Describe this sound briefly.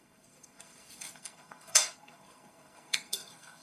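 Forks and knives clinking and scraping against dinner plates, a handful of separate clinks.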